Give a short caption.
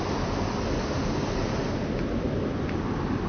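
Fast-flowing stream water rushing steadily.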